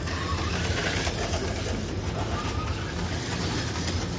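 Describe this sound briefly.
HO-scale slot cars running laps on a plastic track, their small electric motors making a steady whir.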